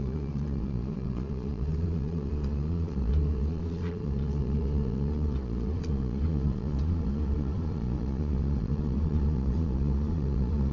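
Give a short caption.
Steady low rumble heard from inside the cabin of an Airbus A321-231 on the ground, its IAE V2500 engines running, with a faint held engine tone and a few small clicks.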